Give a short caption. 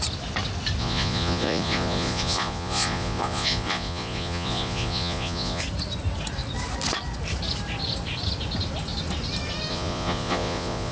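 Cleaver slicing chayote on a wooden cutting board.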